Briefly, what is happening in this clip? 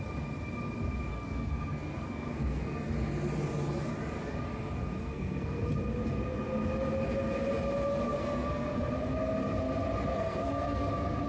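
Z2N double-deck electric multiple unit pulling along the platform with a steady rumble and a thin steady whine.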